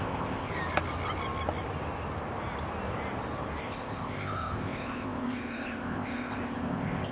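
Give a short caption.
Outdoor ambience: birds calling repeatedly over a steady background rush.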